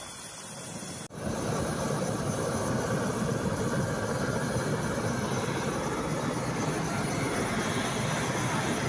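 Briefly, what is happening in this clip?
Bell 407 helicopter's turbine engine and rotors running steadily, a constant rush of noise with a thin high whine.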